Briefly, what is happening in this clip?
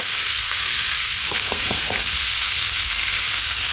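Simulated frying sizzle from a toy kitchen stove.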